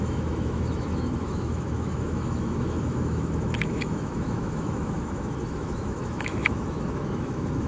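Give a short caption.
Outdoor background.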